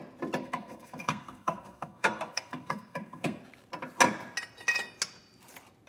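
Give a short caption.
Rapid, irregular clicks, clunks and scrapes of metal as the old water pump is wiggled and worked out of its mounting in a 2006 Mazda 3's 2.3-litre engine.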